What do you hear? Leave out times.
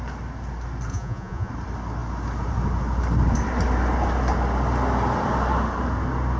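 Sur Ron Light Bee electric dirt bike rocked forward and backward against its applied front brake to check the headset for play.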